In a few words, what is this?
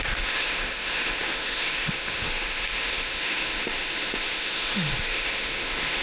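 ocean waves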